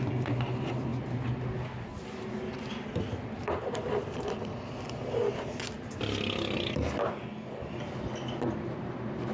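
A few sharp plastic clicks and knocks from handling and priming a modified Nerf Hammershot blaster, the loudest a pair about six and a half seconds in, over a steady low room hum.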